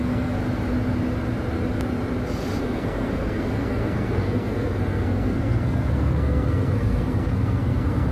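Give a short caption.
Inside a moving articulated city bus: steady engine and road rumble.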